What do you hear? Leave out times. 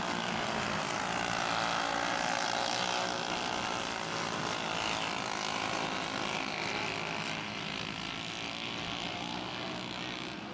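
A pack of dirt-track racing karts running laps, their small engines buzzing and rising and falling in pitch.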